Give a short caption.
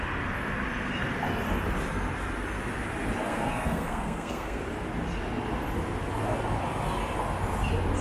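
City street traffic: a steady rumble and hiss of passing cars and scooters, swelling as vehicles go by.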